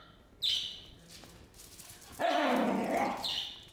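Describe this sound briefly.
Scottish terrier barking and yipping in play.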